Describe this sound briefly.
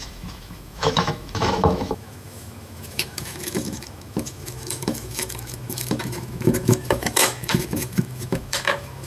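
Handling noise from a cordless drill being taken apart by gloved hands: irregular clicks, scrapes and small knocks of plastic and metal parts as the switch wiring is worked loose and the motor is pulled from the gearbox.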